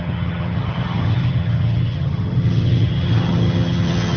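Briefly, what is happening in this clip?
Twin-engine turboprop at takeoff power: the propeller drone and a high turbine whine grow louder during the takeoff roll.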